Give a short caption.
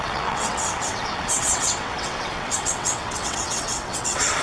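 Japanese tit fledglings calling.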